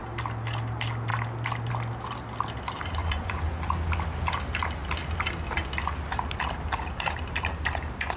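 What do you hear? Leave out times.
A corgi eating raw food from a handheld stainless steel bowl: quick, wet chewing and licking with sharp clicks as its teeth knock against the metal bowl.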